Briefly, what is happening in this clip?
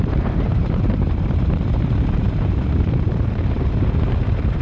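Steady wind rush and rumble on the microphone of a motorcycle ride camera, with the motorcycle's engine running underneath at a constant speed.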